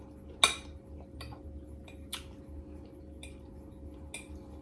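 Metal fork clicking against a plate as food is picked up: about six short, scattered clicks, the first the loudest.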